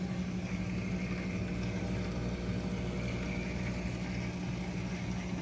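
Steady hum of an aquarium air pump, with a soft fizz of air bubbles rising through the tank water.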